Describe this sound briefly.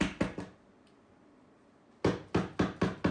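Paint marker being shaken.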